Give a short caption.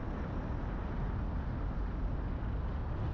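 A car driving on city streets: steady road noise and low rumble.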